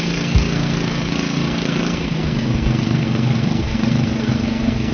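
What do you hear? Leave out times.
Small petrol engine of a Loncin 2.3 hp motor hoe (mini tiller) running while tilling between vine rows, its pitch shifting a few times as the load changes.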